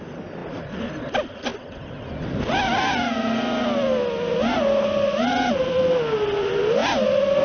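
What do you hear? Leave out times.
FPV quadcopter's brushless motors and propellers whining, the pitch rising and falling with throttle.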